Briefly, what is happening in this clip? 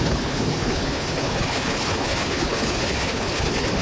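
Motorboat running at speed: a loud, steady rush of water churning along the hull, over a low engine hum, with wind buffeting the microphone.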